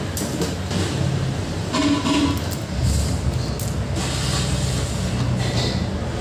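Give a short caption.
Short metallic clicks, clinks and taps of a refrigerant gauge hose and its brass fittings being handled and connected at a freezer compressor's service pipe, scattered over a steady low hum.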